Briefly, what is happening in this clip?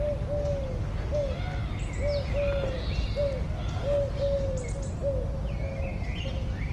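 Birds calling.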